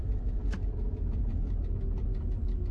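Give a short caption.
Series 661 (EMD G16) diesel-electric locomotive heard from inside its cab: a steady low engine rumble with a fast, even clatter and a faint tone slowly falling in pitch.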